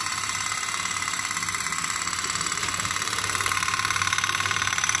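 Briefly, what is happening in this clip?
Tin pop-pop (putt-putt) toy steam boat running in a basin of water, its heated boiler making a rapid, steady putt-putt pulse like a tiny motorboat engine.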